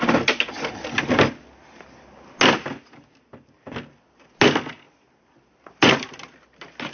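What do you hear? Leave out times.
Pathfinder Scout Tomahawk chopping into a wooden door panel.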